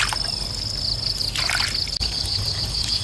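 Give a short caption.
Insects trilling in a rapid, high-pitched pulsing chorus over low outdoor rumble.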